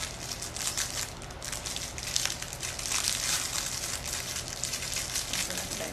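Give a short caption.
Clear plastic fortune-cookie wrappers crinkling and crackling in quick, irregular bursts as they are handled and torn open.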